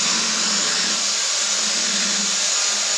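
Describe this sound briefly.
Angle grinder fitted with a core cutting bit running steadily while it grinds a hole into a black granite countertop.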